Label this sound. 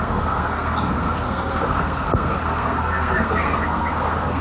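chickens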